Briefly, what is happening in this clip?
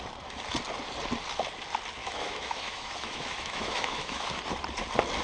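Mountain bike rolling along a trail covered in dry fallen leaves: the tyres crunch and rustle through the leaves, with frequent clicks and knocks from the bike over bumps.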